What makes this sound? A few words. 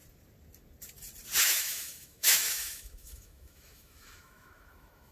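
leaves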